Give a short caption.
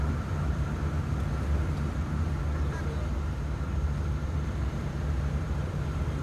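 Engine and road noise heard from inside a moving minibus: a steady low rumble.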